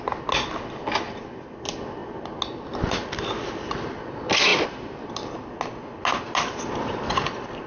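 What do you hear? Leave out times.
Small plastic LEGO pieces being handled and pressed together.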